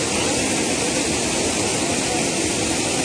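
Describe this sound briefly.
Waterfall in flood: a loud, steady rush of white water pouring over a rock ledge and churning below.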